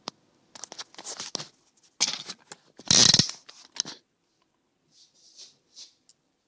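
Handling noise of a phone being picked up and set in place: a click, then irregular rustling and scraping, loudest about two and a half seconds in, followed by a few softer brushes and a light knock near the end.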